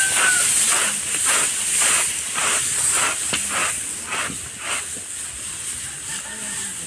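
Dry straw rustling and crackling under the hooves of water buffaloes being driven across it: a quick run of steps, about three a second, that thins out after about five seconds.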